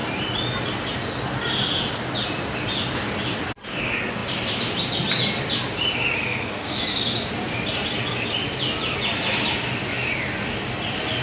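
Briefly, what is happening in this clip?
Small birds chirping and twittering busily, faint, over a low steady hum.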